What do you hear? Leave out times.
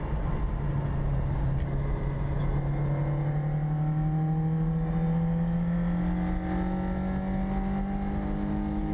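Toyota AE86's 20-valve four-cylinder engine pulling under load, heard from inside the cabin.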